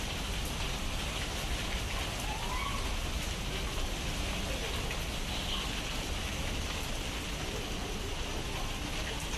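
Steady rain falling, with occasional distinct drops standing out from the even patter.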